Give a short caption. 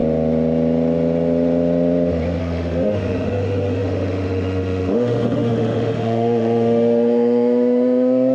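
2023 Triumph Trident 660's inline three-cylinder engine through an SC Project aftermarket exhaust, under way: the engine note climbs under throttle and drops back at each gear change, several times over.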